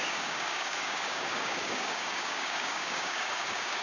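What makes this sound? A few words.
flowing water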